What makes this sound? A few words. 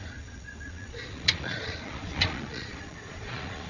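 belt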